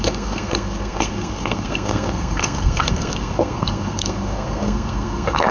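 Chewing and biting homemade pizza, with irregular wet mouth clicks and soft crunching of the crust. About five and a half seconds in there is a slightly louder sound as she sips from a wine glass.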